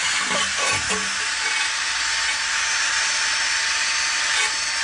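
Cordless drill spinning a wire wheel against the steering knuckle's bearing bore, a steady scratching hiss with a few brief knocks about a second in. The wire wheel is scrubbing rust and grease off the mounting surface so the new wheel bearing sits flat.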